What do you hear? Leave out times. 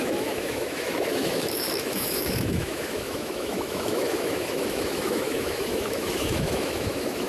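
Fast, turbulent water rushing and churning steadily.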